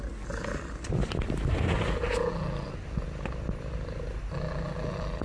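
Domestic cat purring close to the microphone, with a few soft knocks and rustles of handling about a second in and again near the end.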